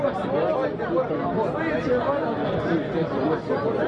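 A crowd of spectators chattering: many overlapping voices at once, with no single voice standing out.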